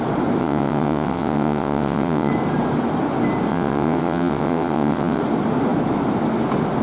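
JR East 701 series electric multiple unit standing at the platform before departure, its onboard equipment giving a steady, even running noise.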